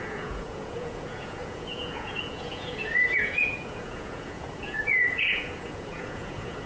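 Male common blackbird singing: two short phrases, the first about two and a half seconds in and the second about four and a half seconds in.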